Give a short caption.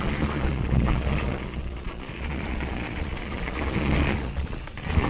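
Mountain bike descending a gravel trail at speed: wind buffeting the camera microphone over tyres crunching on loose stones, with sharp knocks now and then as the bike hits bumps.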